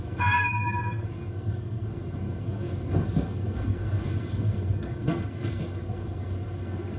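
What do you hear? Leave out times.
Interior of a STIB TNG tram in motion: a steady low running rumble of wheels on rail with scattered clicks.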